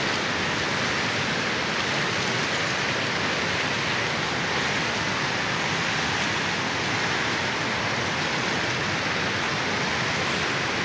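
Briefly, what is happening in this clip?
The Kunhar, a fast mountain river, rushing over rocks and boulders: a steady, unbroken sound of white water.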